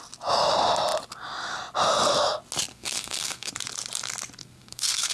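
Two breaths blown into a small plastic bag of diamond painting drills, then the bag crinkling and, from about four and a half seconds in, the drills rattling quickly as the bag is shaken. Blowing moist breath in and shaking the drills is done to get rid of their static.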